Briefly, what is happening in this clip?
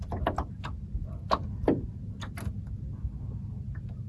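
Small waves lapping and slapping against the hull of a flat-bottomed wooden sailing skiff in light wind, heard as irregular small knocks and clicks over a steady low rumble.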